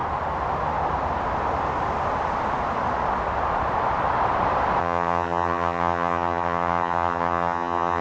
Beside the, sitting at the edge of the carpark at the Glen of the Downs nature reserve, Co. Wick - Listening to the N11
This is the sound of the N11 motorway and the birds in the trees, at the site where a road-protest was once en-camped. You can hear the traffic, the stream has dried up at this place (though it is still burbling away further down the valley). This was once a place where people gathered in 1997 live in and protect the nature reserve from a road-expansion project. Recorded with the EDIROL R09, sat at a picnic bench, listening to dog-walkers leaving in their cars, to the traffic on the main road, and the quietness of the trees themselves.